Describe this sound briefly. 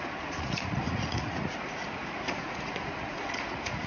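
Cardboard earbud packaging being handled: the box, its paper tray and inner lid lifted and set down, giving a few light taps and clicks over a steady background hiss.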